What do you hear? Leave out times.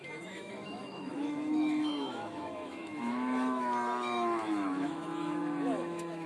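Cattle mooing: several long, drawn-out calls, some overlapping one another, from more than one animal.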